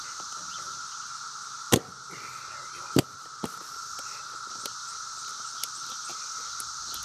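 Two sharp metallic clacks about a second apart, then a few lighter clicks, as a ratchet strap's ratchet buckle is worked open to release the strap from around a small tire that has just been seated on its rim. A steady high insect hum runs underneath.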